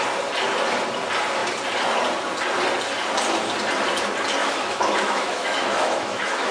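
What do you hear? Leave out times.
Tap water running steadily onto potatoes in the stainless-steel hopper of a potato processing machine.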